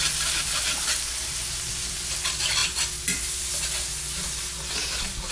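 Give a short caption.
Beef broth sizzling in a hot cast-iron skillet of onions, mushrooms and flour roux as it is stirred.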